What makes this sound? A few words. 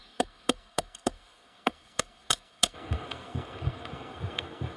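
hammer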